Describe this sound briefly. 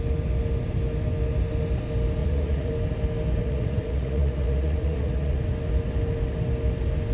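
Cabin sound of an Embraer 175 taxiing: its General Electric CF34-8E turbofans running at idle, a steady whine over a low rumble.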